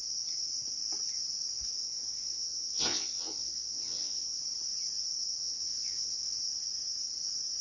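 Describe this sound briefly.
Dense, steady high-pitched chorus of insects.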